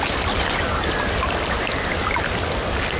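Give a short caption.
Water trickling and splashing gently, a steady wash dotted with many small scattered drips and splashes, over a low steady rumble.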